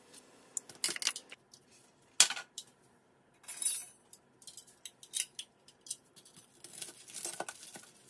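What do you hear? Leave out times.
Spring rolls shallow-frying in oil in a frying pan, with a faint steady sizzle broken by a few sharp clicks of utensils against the pan.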